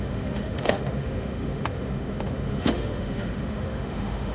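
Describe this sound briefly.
Warehouse store background: a steady low hum and rumble, with a few sharp clacks.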